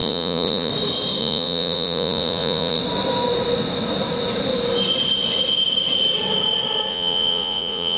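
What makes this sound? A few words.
train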